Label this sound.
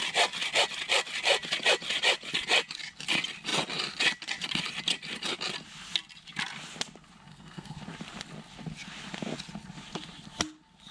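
rasping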